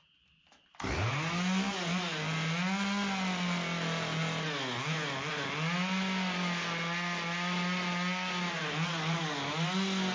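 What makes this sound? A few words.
chainsaw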